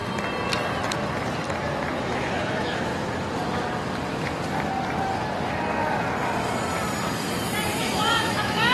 Soundscapes > Urban
People running the 2025 Portland Marathon which began shortly after the runners in the half marathon passed by. Recorded near the start so everyone is still packed together, easily several thousand runners passing by.
ambience, city, crowd, event, field-recording, footsteps, people, running, street, traffic, urban